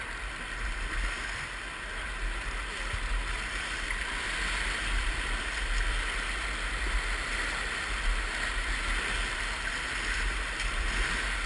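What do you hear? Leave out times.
Steady rush of river rapids: a continuous wash of white water.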